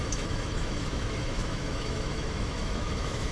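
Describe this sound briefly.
Kitchen tap running steadily into a metal basin in the sink as fish is rinsed by hand, with a few light clicks and knocks.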